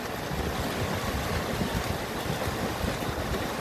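A pack of swimmers splashing and churning the water with freestyle strokes just after a dive start, a steady rushing wash with low rumbling throughout.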